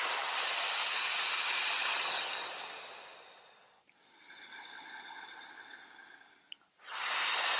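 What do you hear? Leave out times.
A woman's yoga clearing breaths, close to a clip-on microphone.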